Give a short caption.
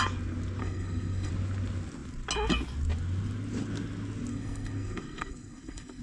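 A few sharp clinks of a cooking pot and utensils.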